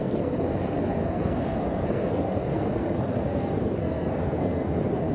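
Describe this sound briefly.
A weight-shift microlight trike's engine and propeller running, with heavy wind rush on the microphone.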